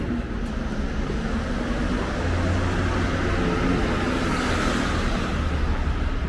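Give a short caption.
City street traffic: a steady low rumble of engines.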